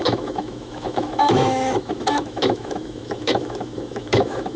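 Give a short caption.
Baby Lock Ellure Plus embroidery machine stitching out a design, its needle punching through the fabric in a fast, steady clatter that grows louder in several short spells.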